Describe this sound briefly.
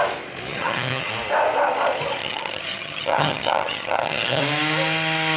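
Two-stroke chainsaw cutting up tree limbs, revving high, easing off to a lower note and climbing back up to full speed several times. Between the revs come groups of short sharp barks from a dog.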